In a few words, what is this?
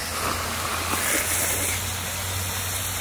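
frying meat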